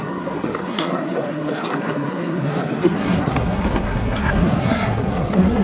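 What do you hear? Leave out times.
Choppy river water rushing and splashing against an inflatable stand-up paddleboard as it is paddled through rapids, with scattered paddle-stroke splashes.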